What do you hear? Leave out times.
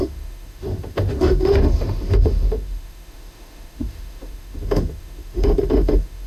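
Copper pipe and fittings being handled and fitted together: scattered knocks and clinks, with two longer stretches of rubbing and scraping.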